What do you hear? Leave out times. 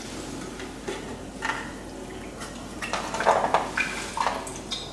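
Milk poured from a saucepan into a glass dish through a strainer insert, splashing and dripping in irregular bursts.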